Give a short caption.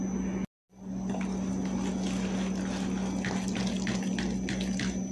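A metal spoon stirring a thick, wet batter in a plastic tub.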